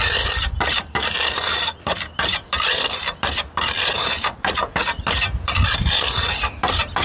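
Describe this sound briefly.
Steel pointing trowel scraping and smoothing pointing compound along the ridge capping of a tiled roof, in a quick run of short repeated strokes.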